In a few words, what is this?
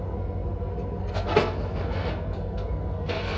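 train couplers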